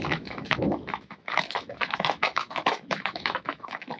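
Hooves of saddle animals clopping on a cobblestone trail, with many quick, uneven clicks at a walk.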